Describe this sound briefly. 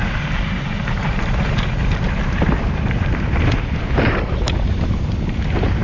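Heavy wind rumble on the microphone, steady and loud, with scattered sharp clicks and rattles throughout.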